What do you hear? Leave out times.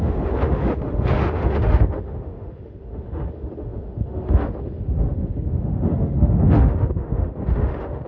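Wind buffeting the microphone in irregular gusts.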